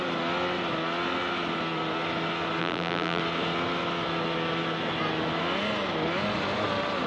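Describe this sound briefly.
Jet-drive jon boat's engine running steadily at speed, over a rush of water along the hull.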